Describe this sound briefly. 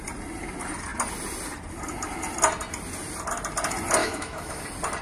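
Irregular mechanical clicks and metallic knocks from the gear used to raise a home-made antenna mast, with several sharper knocks standing out.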